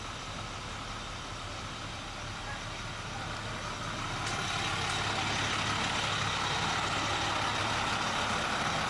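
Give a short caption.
An engine passing by.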